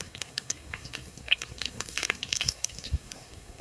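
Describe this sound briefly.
Chopped tomatoes sizzling in hot oil in a pan over a wood fire.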